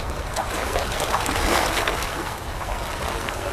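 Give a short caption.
Lake water lapping gently.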